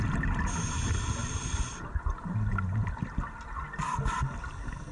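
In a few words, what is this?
scuba regulator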